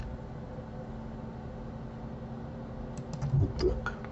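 Computer keyboard keys tapped while working in 3D software: a couple of clicks at the start, then a quick cluster of several key presses about three to four seconds in, over a faint steady hum.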